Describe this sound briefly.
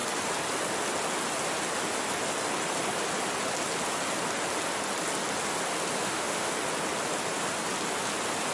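Steady rain falling: an even, unbroken hiss with no thunder.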